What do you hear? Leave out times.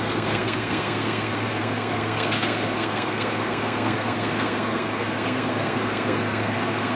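Steady fan hum in the room, with short runs of light clicks and rattles from plastic and metal laptop parts being handled as the motherboard is lifted out of the chassis.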